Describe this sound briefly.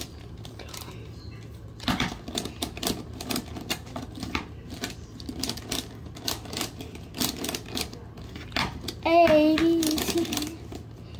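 Plastic Pyraminx Diamond twisty puzzle being turned quickly in the hands: a dense, irregular run of clicks and clacks.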